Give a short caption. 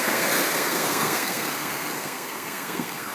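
Rushing noise of shallow surf with wind on the microphone.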